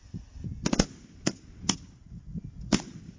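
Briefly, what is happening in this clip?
Aerial fireworks going off overhead: a fast, irregular run of sharp bangs, many of them trailed by a low rumble.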